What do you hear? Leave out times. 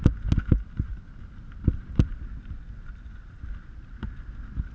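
Mountain bike riding fast down a dirt and gravel forest trail, heard from a GoPro on the bike or rider: a continuous low rumble of tyres and air rush, broken by many sharp rattles and knocks as the bike hits bumps and roots.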